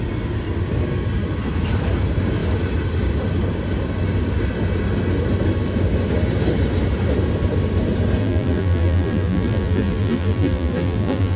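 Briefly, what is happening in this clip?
Union Pacific freight train rolling past, its wheels rumbling and clattering over the rails.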